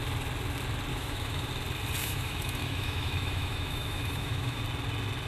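Mother cat purring, a steady low rumble, while she licks and nurses her kittens, with a brief rustle about two seconds in.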